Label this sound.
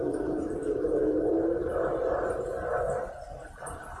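aircraft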